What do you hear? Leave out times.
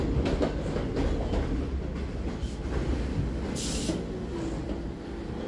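R46 subway train pulling into an elevated station and slowing to a stop: a heavy rumble with the wheels clattering over the rail joints.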